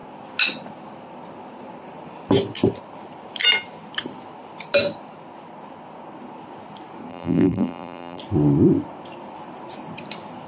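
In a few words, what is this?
cutlery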